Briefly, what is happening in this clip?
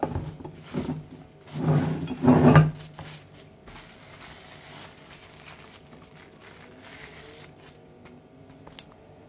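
Cast-iron tortilla press clanking as its plates and lever handle are moved and closed.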